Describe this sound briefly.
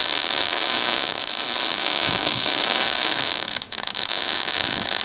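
Electric arc welding on steel: the arc runs with a steady crackling hiss. It breaks off for a moment a couple of times.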